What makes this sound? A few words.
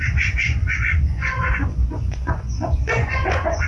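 animal calls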